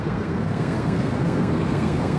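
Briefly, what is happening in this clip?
Low surf washing steadily onto a sandy beach, a continuous rush of breaking waves, with some wind on the microphone.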